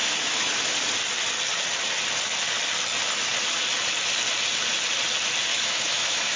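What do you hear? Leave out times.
Chicken pieces and fresh fenugreek (methi) leaves sizzling in a frying pan while a spatula stirs them, with scattered scrapes and taps against the pan.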